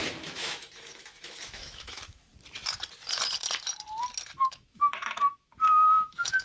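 Small metal tools clinking and rattling as someone rummages through a box of tools. From about four seconds in, a person whistles a wavering tune over further clicks and rattles.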